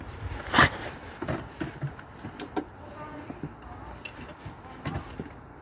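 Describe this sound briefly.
Irregular clicks and knocks of work in a car's engine bay.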